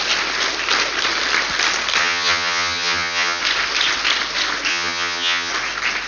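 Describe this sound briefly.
Audience applauding.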